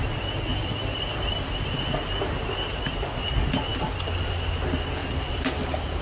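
Dry twigs and grass kindling crackling as they catch fire in a barrel barbecue's firebox: scattered faint snaps, with one sharp pop a little over five and a half seconds in.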